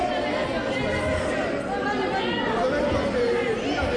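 Several people talking at once, their overlapping voices echoing in a large hall.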